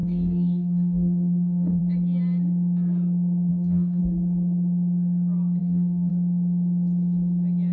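Vevor electric cream separator running at speed: a loud, steady motor hum with a higher overtone above it, ready for milk to be poured in. There are a few light knocks.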